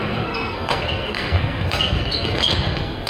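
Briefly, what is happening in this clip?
Badminton rally: several sharp racquet strikes on a shuttlecock, with rubber court shoes squeaking on the sports floor between the hits.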